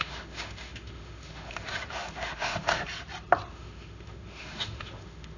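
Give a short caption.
Kitchen knife sawing and scraping through raw pork knuckle skin and meat on a plastic cutting board, in irregular strokes.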